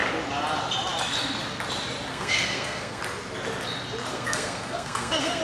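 Table tennis balls striking tables and paddles: short, sharp pings scattered irregularly, about half a dozen over several seconds.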